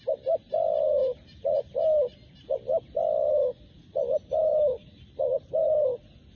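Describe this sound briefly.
Spotted dove, a trapping decoy, cooing over and over.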